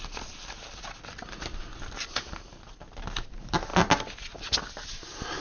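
Paper rustling and crinkling as a small printed instruction booklet is handled and its pages are turned, in scattered short rustles.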